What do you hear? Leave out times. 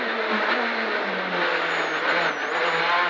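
Hyundai i20 WRC rally car's turbocharged 1.6-litre four-cylinder engine heard from inside the cockpit at speed, loud, its revs repeatedly climbing and dropping as it goes up and down the gears.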